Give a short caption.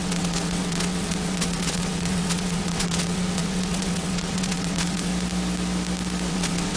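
Steady electrical hum with hiss and fine crackle, the noise of a soundless home-movie transfer; no sound from the filmed scene is heard.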